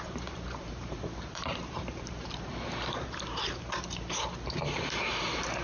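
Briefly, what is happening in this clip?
Close-miked chewing of baked chicken, with frequent short wet smacks and clicks of the lips and mouth, and sucking sounds as sauce is licked off the fingers.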